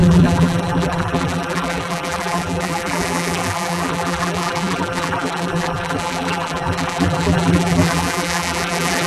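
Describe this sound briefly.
Wind buffeting the microphone in stormy weather.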